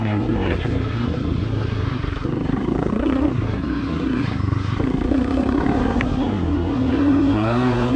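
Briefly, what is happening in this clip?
Honda CRF250F air-cooled four-stroke single-cylinder dirt bike engine running hard at close range, its pitch rising and falling as the throttle is worked through the track's turns.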